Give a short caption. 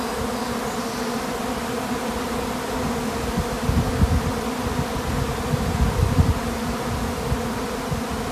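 Honeybee swarm in flight overhead: a steady, dense hum from thousands of bees on the wing, the sound of a colony swarming.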